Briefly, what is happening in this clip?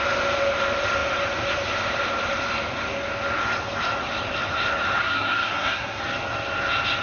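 Airbus A321neo jet engines running as the airliner rolls slowly along the runway.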